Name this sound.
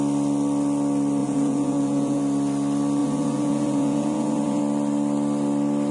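boat engine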